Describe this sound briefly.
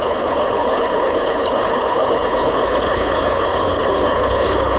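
Remote-control dump truck driving over a dirt track, making a steady mechanical drone.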